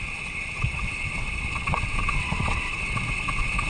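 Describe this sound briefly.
Mountain bike rolling fast down a dirt singletrack: a steady rush with frequent sharp knocks and rattles from the bike jolting over bumps and rocks.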